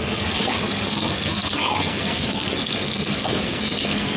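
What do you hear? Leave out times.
Garden hose spraying water onto wet paving and a boxer dog: a steady rushing hiss, with a few louder splashes.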